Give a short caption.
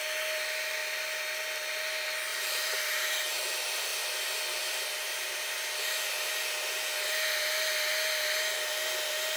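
Heat gun running, its fan motor's whine over rushing air as it heats heat-shrink tubing on a spliced extension cord.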